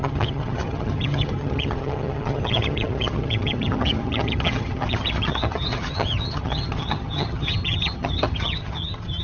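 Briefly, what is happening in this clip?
Ducklings peeping, runs of many quick high cheeps, with sharp clicks and taps of bills pecking crumbled feed off a plastic tub.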